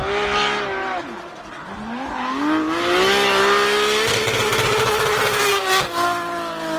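Turbocharged BMW S54 straight-six in a BMW E30 drift car revving hard while drifting. The engine note drops and climbs again about a second in, then holds high, with tyre squeal in the middle of the slide.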